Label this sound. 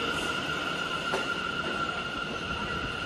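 subway train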